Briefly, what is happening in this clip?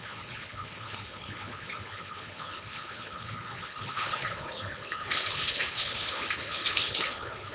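Water running steadily from a tap into a plastic bucket, with several louder splashes as a plastic dipper scoops water from the bucket and it is poured over the body onto a wet concrete floor: a bucket bath.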